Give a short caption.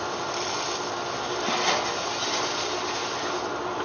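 Fire hoses spraying water onto smouldering debris: a steady rushing hiss that swells briefly now and then, over a low steady engine hum.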